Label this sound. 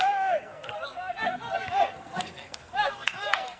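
voices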